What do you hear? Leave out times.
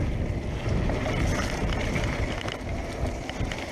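Mountain bike riding fast down a loose, sandy dirt trail: steady tyre noise on the dirt and gravel, with frequent knocks and rattles from the bike over bumps, and wind on the microphone.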